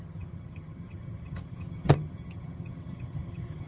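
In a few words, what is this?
train horn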